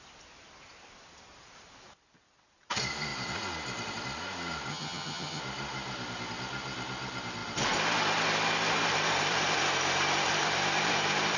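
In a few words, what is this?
bandsaw mill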